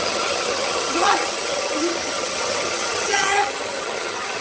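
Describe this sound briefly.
Hand-held hair dryer switched on and blowing steadily, its motor and fan giving an even rush of air with a faint steady whine.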